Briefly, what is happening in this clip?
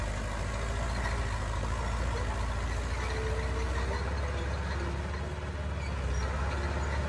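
Heavy diesel construction machinery running steadily, with scattered clanks and rattles over the engine.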